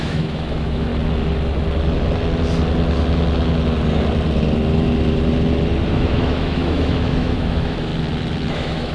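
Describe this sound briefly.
Paramotor engine and propeller running steadily.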